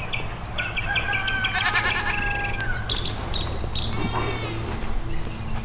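A goat bleats once, about four seconds in, amid short high chirping calls.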